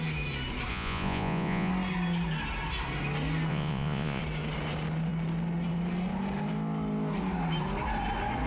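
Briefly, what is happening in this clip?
Toyota AE86 Corolla's four-cylinder engine revving up and down over and over through drift after drift, heard from inside the car, with the hiss of tyres sliding underneath.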